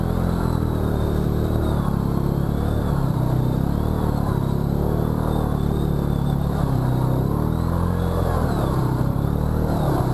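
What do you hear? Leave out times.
Arctic Cat VLX700 ATV engine running under throttle through deep mud and water, its pitch rising and falling with the throttle.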